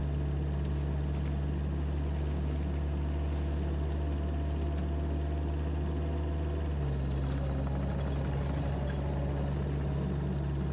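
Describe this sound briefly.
Mini excavator engine running steadily under work.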